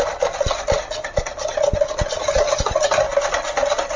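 Sifted flour being tipped from a bowl into a mixing bowl, with irregular small knocks and scrapes of the bowl against the rim, several a second, over a steady hum.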